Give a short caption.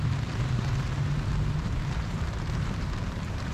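Steady rain with a low machine hum under it, its pitch wavering slightly.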